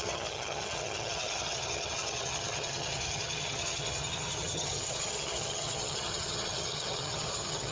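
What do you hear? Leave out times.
Tri-ang Big Big Blue Flier toy diesel locomotive running along track: the steady whirring of its small motor and running gear on the rails.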